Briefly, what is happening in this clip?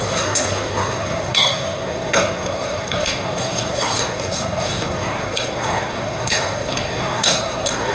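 Metal spoons, a fork and chopsticks clinking and scraping against a glass bowl and ceramic plates during a meal: scattered sharp clicks with busier flurries several times, over a steady low hum.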